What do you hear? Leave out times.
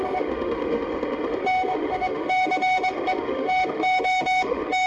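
Morse code from the Old Friend QRP CW transceiver through a small external speaker: a steady-pitched tone keyed on and off in dots and dashes over receiver hiss.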